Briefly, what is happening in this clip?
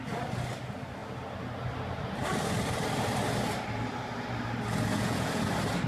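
A semi-truck pulling a flatbed trailer drives past close by on wet pavement: its engine runs with a steady low hum while its tyres hiss through the water in three loud waves of spray.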